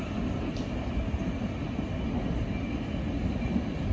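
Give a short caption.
CN 273, a Canadian National freight train, rolling past with a steady low rumble.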